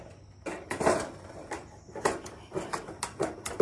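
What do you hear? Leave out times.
Tin snips cutting a round outlet hole in the bottom of a sheet-metal gutter.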